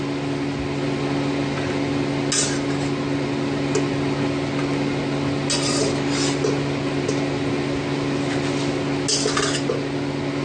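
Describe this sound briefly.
A metal spoon clinking and scraping against a colander and a ceramic plate while spooning out food.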